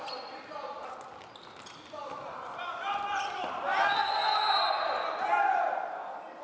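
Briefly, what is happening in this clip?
Futsal ball being kicked and bouncing on a wooden sports-hall floor, with players' voices calling out and echoing in the large hall.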